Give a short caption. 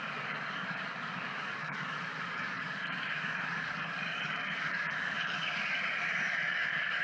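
HO scale model coal train rolling past.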